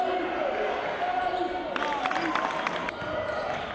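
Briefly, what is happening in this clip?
Basketball game sound in a gym: crowd voices and noise with basketballs bouncing on the court, changing abruptly several times as the footage cuts between games.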